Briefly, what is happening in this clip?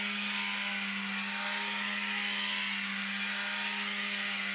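Electric palm sander running steadily against a wooden door, a constant motor hum with a hiss of abrasive on wood as it sands off the old finish.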